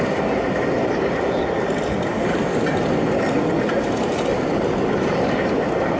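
Steady outdoor street background noise: an even, continuous rumble and hiss with no distinct events.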